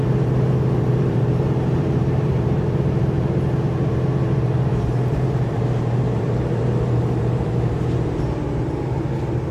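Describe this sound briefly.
Mercedes-Benz O530 Citaro city bus running under way, heard from inside the passenger cabin: a steady drone from its OM906hLA six-cylinder diesel and driveline.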